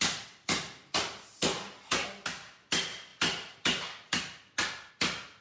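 Rolling pin pounding a foil-wrapped bar of dark chocolate on a granite countertop, in steady blows about two a second, breaking the chocolate into small pieces.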